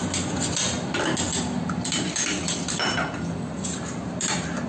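Steel spoon stirring spiced water in a small steel bowl, clinking against the bowl in quick irregular taps; one strike rings briefly about three seconds in.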